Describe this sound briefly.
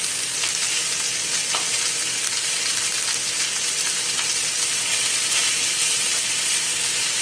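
New York strip steaks and chopped garlic sizzling steadily in a hot pan: a dense, even hiss with an occasional faint pop.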